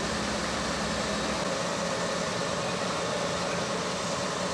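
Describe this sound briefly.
Fire trucks' diesel engines running with a steady drone.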